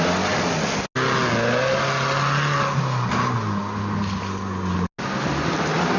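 Engines of off-road UAZ-469s running and revving as they drive through mud and slush, the pitch rising and falling. The sound drops out abruptly twice for a split second, about half a second in and about four and a half seconds in.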